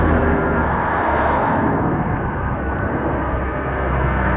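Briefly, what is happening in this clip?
Race-convoy motor vehicles heard from road level.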